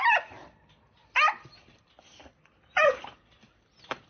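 A tan mixed-breed dog in a wire crate barking aggressively: three sharp bouts of barking about a second and a half apart, the first a quick double bark.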